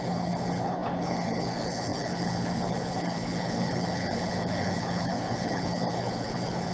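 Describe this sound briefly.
Tattoo machine running with a steady buzz as its needle lines a tattoo into skin.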